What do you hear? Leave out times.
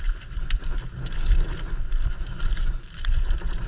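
Mountain bike descending fast over a rough trail: tyres crunching over dirt and stones and the chain and frame rattling continuously, under a low rumble of wind on the helmet or bike camera's microphone.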